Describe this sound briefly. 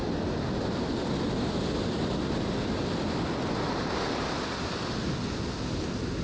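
Ocean surf breaking and foamy swash washing up a sandy beach, a continuous rushing that swells as waves come in, with wind buffeting the microphone.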